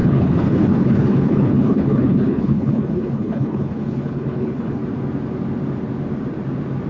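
Steady engine and tyre road noise heard inside a moving car's cabin, easing slightly from about two and a half seconds in and cutting off abruptly just before the end.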